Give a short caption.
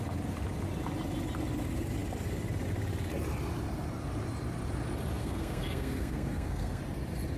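Road traffic going by: cars and motorcycles giving a steady, even hum of engines and tyres.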